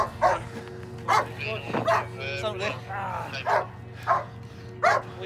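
Police dog barking repeatedly in sharp single barks, about one every half second to a second.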